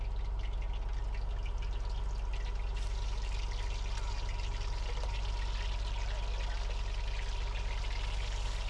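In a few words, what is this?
frying oil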